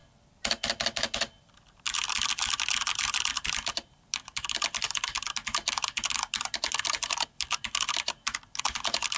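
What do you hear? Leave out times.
ASUS ROG Falchion 65% mechanical keyboard with Cherry MX Red linear switches being typed on.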